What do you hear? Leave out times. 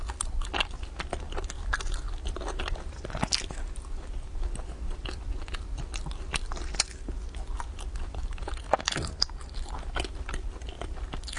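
Close-miked biting and chewing of flaky egg-yolk pastries: a dense, irregular run of crisp crackles and crunches as the layered crust breaks, with softer chewing between, over a steady low hum.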